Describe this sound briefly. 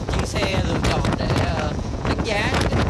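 Steady wind and road noise inside a Mercedes-Benz SLK 350's cabin at expressway speed, a deep rumble with wind buffeting the microphone. Bits of voice-like sound come and go over it.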